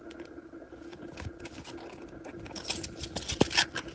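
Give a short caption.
Trading cards and clear plastic card sleeves being handled: rustling and crinkling of plastic with small clicks and scrapes.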